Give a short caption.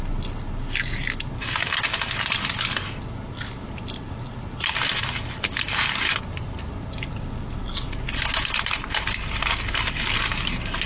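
A person chewing McDonald's French fries close to the microphone.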